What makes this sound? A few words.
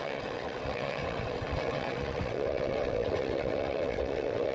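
wind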